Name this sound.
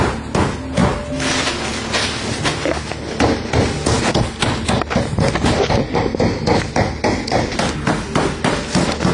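hammer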